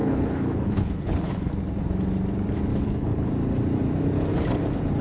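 Ford Ranger Raptor's 2.0-litre bi-turbo diesel engine under full-throttle acceleration in Sport mode, heard from inside the cab, pulling steadily as the truck gathers speed from about 30 to 80 km/h.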